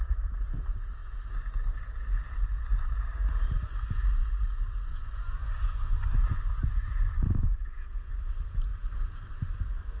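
Wind buffeting an action camera's microphone as a skier glides down a groomed run, a steady low rumble with a few short thumps, over the hiss of skis sliding on packed snow.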